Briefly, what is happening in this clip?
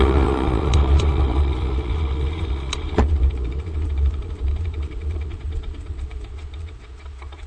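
Wind and road rumble on the microphone of a camera on a moving bicycle, dying away steadily as the bike slows.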